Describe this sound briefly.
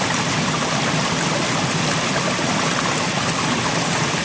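Fountain water falling and splashing steadily into a basin, an even, unbroken wash of water noise.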